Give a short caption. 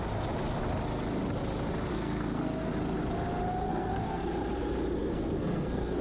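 Go-kart engine running hard. Its pitch climbs several times as the kart accelerates and drops back between climbs.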